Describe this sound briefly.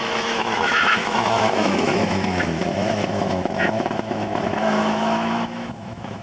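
Rally car engines at high revs as the cars approach and pass at speed, the pitch rising and falling with throttle and gear changes.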